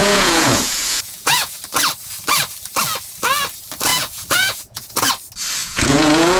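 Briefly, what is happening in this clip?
Pneumatic air impact wrench spinning out bolts on the cylinder head that have already been cracked loose. It runs in a string of short trigger bursts with a whine that rises and falls.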